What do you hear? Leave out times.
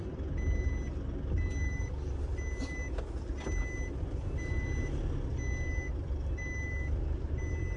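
Delivery truck's reversing alarm beeping at an even pace while the truck backs up, over the low, steady running of its engine heard from inside the cab.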